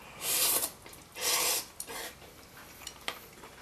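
A person slurping noodles from a cup of instant noodle soup: two loud slurps about a second apart, followed by a few faint clicks.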